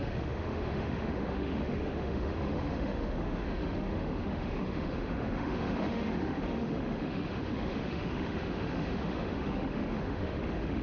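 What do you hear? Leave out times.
Freight train passing close by.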